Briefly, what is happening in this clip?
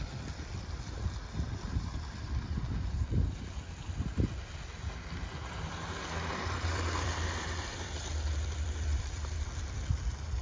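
RC snowmobile running over snow, with wind rumbling on the microphone.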